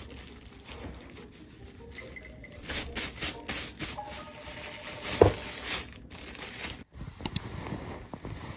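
Hands in thin plastic gloves shredding crispy fried chicken: crinkling of the gloves and crackling, tearing of the crust and meat, with a louder knock a little past the middle and a couple of sharp clicks later.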